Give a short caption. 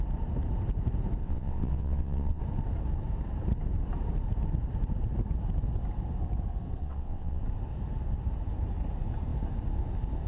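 Steady rush of airflow buffeting the microphone of a camera mounted on a hang glider's wing in flight, with a faint steady high tone running underneath.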